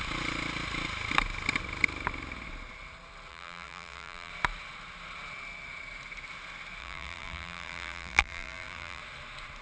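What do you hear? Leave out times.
Motorcycle engine running at speed with wind rushing over the microphone, the engine pitch sliding down as the bike slows.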